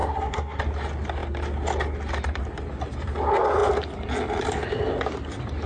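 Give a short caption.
Plastic armor plates and nylon straps being handled while snaps are felt for: faint scattered clicks and rustles.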